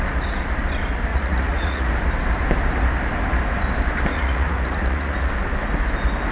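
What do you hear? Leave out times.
Steady wind and open-ocean noise with a heavy low rumble on the microphone.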